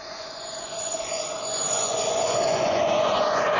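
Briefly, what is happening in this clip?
Model jet turbine of a Skymaster F-18C Hornet RC jet on landing approach.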